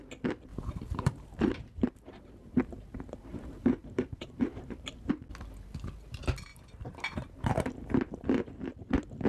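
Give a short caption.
Close-miked biting and chewing of chunks of chalk and clay: many sharp, dry crunches in quick succession.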